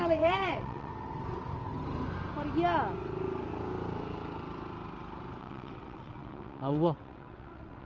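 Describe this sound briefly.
A few short spoken phrases over a steady background of street traffic noise.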